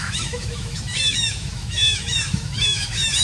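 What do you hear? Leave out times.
Young macaque screaming in distress while another monkey grabs and wrestles it.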